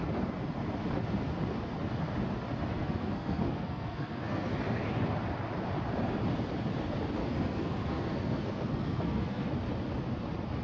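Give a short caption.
Steady road and wind noise from a car driving along a highway, swelling briefly a few times.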